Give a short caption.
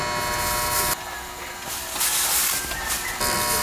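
A mobile phone buzzing on vibrate with an incoming call.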